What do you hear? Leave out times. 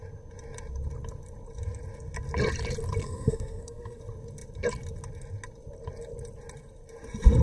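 Muffled water sloshing and bubbling, heard with the microphone underwater. A steady faint hum runs underneath.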